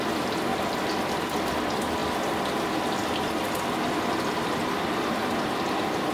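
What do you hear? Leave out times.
Steady hiss and hum throughout.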